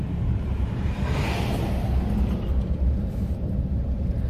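Toyota Tundra pickup driving, heard from inside the cab: a steady low rumble of engine and road noise. About one and a half seconds in, a rushing sound swells and fades away.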